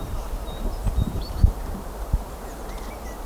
Olsztyn, Jezioro Długie - 'Dlugie' lake